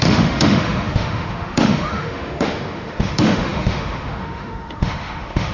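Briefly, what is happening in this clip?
Aerial firework shells bursting in quick succession: about a dozen sharp bangs at irregular intervals, each trailing off in echo.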